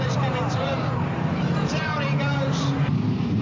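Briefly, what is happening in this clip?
Several banger-racing cars racing together, their engines revving hard and unevenly, with frequent bangs of cars hitting each other, and voices in the background.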